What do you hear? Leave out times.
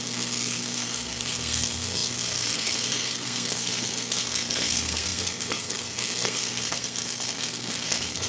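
High-voltage arcing from a microwave-oven transformer at about 2000 volts burning through salt-soaked wood, as in Lichtenberg-figure wood burning.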